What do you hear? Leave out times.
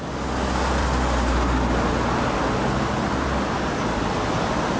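Road traffic: a motor vehicle running close by.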